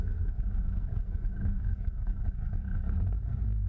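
Onboard sound of a two-stroke racing kart engine running steadily, heard muffled as a low rumble with a faint steady whine above it.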